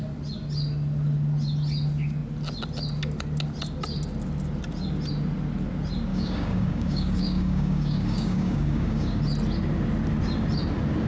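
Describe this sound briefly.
A small bird chirping over and over in short high chirps, with a steady low hum beneath.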